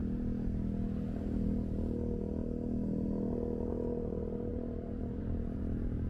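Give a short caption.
Steady low rumble of engines and traffic.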